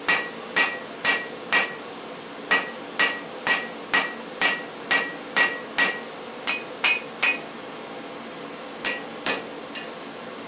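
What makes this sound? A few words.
hammer on anvil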